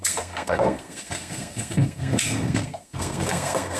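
Handling noise at a desk: cables, plugs and gear being moved and set down, with a sharp knock about two seconds in.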